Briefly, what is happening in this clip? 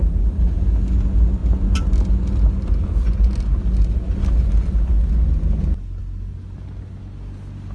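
Inside a vehicle's cabin, its engine and tyres rumble on a gravel road, with scattered small ticks of stones.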